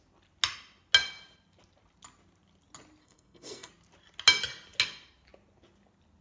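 Metal spoon and fork clinking and scraping against a ceramic plate while scooping food: two sharp ringing clinks in the first second and a half, softer taps in the middle, and two more sharp clinks about four and a half to five seconds in.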